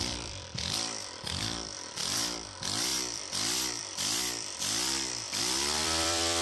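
Compressed-air Lego Technic single-cylinder engine running with a buzz and a hiss of air, revving up and dropping back in short surges about twice a second as the air is fed through a blow gun in bursts. Near the end it runs up into one longer rev that rises and falls away.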